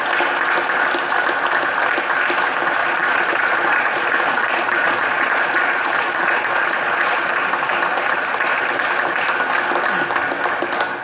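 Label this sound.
applause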